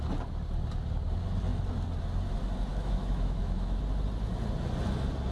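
1969 Volkswagen Beetle's air-cooled flat-four engine running steadily, a low even rumble with no change in pitch.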